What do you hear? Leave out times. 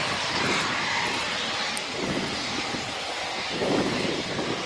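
Twin Eurojet EJ200 turbofans of a Eurofighter Typhoon running at taxi power: a steady jet rush that slowly grows quieter.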